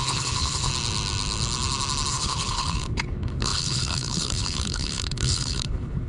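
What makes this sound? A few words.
fishing reel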